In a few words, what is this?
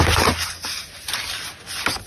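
paper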